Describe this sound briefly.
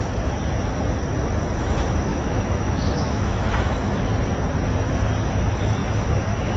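Bicycle tyres rolling steadily over a gravel towpath: a low, even rolling noise, with faint high chirps over it.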